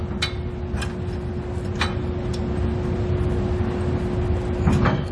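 A few light metallic clicks as a hex bolt with split and flat washers is worked up by hand into a truck frame's weld nut, over a steady low hum with a faint constant tone.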